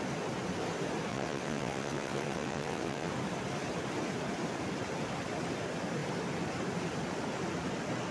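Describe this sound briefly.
Dirty backwash water from a rapid sand filter rushing steadily as it overflows the wash-water troughs and cascades down into the collecting channel during backwashing.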